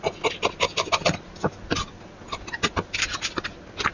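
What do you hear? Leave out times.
Scissors cutting through a sheet of pattern paper: a quiet, irregular run of short snips.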